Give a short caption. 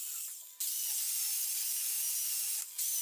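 Corded electric chainsaw cutting and carving into a block of wood: a steady high whine of the chain biting the wood, breaking off and starting again abruptly several times.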